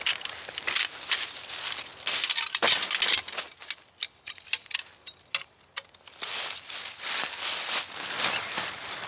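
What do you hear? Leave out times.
Rustling of a jacket being pulled on.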